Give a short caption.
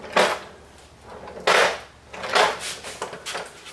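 Four short, light knocks as a wooden workbench base on Rockler workbench casters is pushed by hand across the floor.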